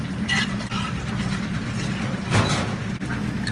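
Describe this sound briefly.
Steady low drone of commercial kitchen equipment.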